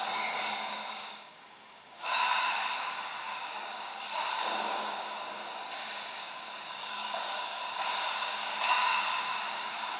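Ice hockey rink sound: a hiss of skates scraping and carving on the ice over a steady hum of tones, dropping away briefly about one and a half seconds in and returning sharply.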